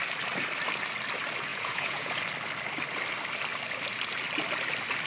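Steady flow of shallow water running through a muddy ditch, an even, continuous noise with no pauses.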